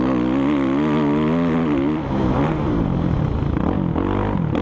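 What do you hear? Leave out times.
Motocross dirt bike engine revving hard, its pitch climbing and dropping over and over as the rider accelerates, shifts and rolls off around the track, heard close from on the bike.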